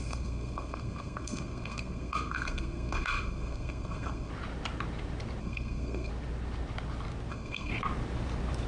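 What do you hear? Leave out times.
Scattered light clicks and taps of hard plastic parts and wires being handled as a radio-controlled truck's receiver and ESC cover is fitted back onto the chassis.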